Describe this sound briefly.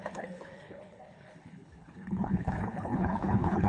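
Scuba diver breathing underwater through a regulator.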